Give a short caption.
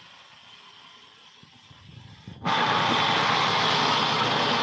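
Sawmill's vertical band saw blade cutting into a squared log.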